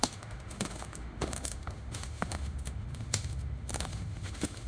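Footsteps crunching over dry twigs and conifer-needle litter on a forest floor, with irregular sharp twig snaps, over a low steady rumble.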